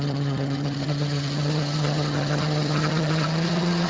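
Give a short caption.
Kawasaki ZX-10R's inline-four engine heard from an onboard camera on the bike, revs climbing under throttle and dropping off again several times as it laps the track.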